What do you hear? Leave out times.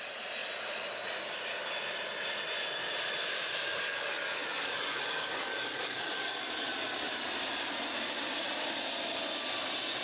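The GE CF6-series turbofans of a Boeing 747-400 freighter passing low on landing approach.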